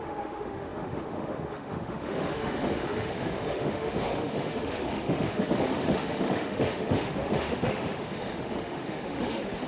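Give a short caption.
Heritage steam-hauled passenger train under way, heard from an open carriage window: a steady rumble and rush of the carriage running on the track, with wheels clattering over rail joints and points.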